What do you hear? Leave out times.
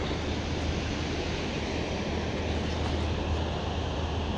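Steady low roar of water pouring through a dam's open spillway gates, even in level throughout.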